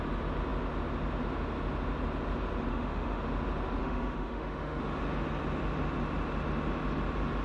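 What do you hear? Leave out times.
Diesel locomotive engines running steadily, a continuous hum with a constant engine note.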